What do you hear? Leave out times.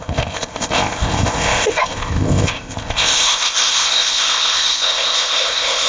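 A 20-volt DeWalt cordless drill spinning a Jiffy ice auger through a homemade adapter, its motor whining steadily as the auger grinds through lake ice.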